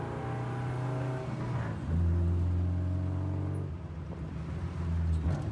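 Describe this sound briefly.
Honda K20Z1 inline-four in an EG Civic hatch, heard from inside the cabin while driving.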